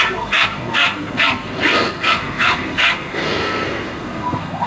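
A terrier barking in a quick run of about eight sharp barks, two or three a second, that stops about three seconds in.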